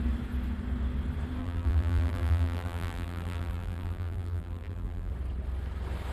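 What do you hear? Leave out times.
Small sea waves breaking and washing up a sandy shore, each wash swelling and fading, over a heavy, fluttering low rumble of wind on the microphone.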